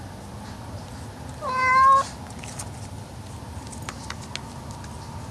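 Young mule deer giving one short, mewing bleat with a slight rise in pitch, about two seconds in. A few faint clicks follow later.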